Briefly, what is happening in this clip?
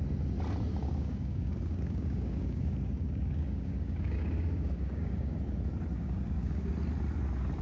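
Motorcycle engine running while riding, a steady low drone.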